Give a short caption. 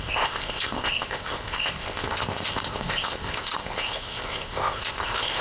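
People chewing and biting food, with wet mouth smacks and many short, sharp clicks scattered throughout.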